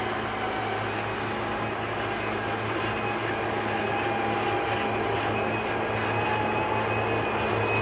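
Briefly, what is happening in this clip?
Tractor engine running under load as it pulls a grain trailer toward the camera, a steady drone with a faint high whine, growing slowly louder as it approaches.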